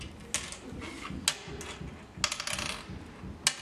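Hard oware seeds clicking against a wooden oware board as they are picked up and dropped into its pits. There are single sharp clicks about half a second in and around a second and a half, a quick run of clicks around two and a half to three seconds, and another sharp click near the end.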